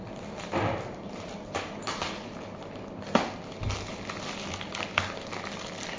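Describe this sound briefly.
Clear plastic wrapping being torn and pulled off a stack of paperback textbooks: irregular crinkling and crackling of the plastic, with a few louder knocks as the books are handled.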